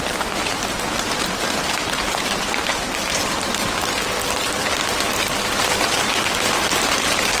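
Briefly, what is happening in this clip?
Steady light rain, with many small drops ticking.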